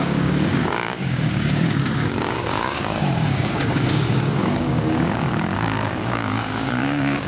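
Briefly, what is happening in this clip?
Motocross dirt bike engines revving hard and backing off as the bikes ride the track and take the jumps, the engine pitch rising and falling throughout.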